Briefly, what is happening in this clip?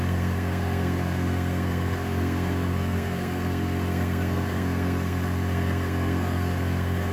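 Yamaha 4 hp long-shaft outboard motor running steadily at cruising throttle and pushing an inflatable boat along at speed, its pitch holding steady with no revving up or down.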